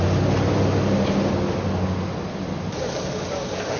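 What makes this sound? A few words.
car engine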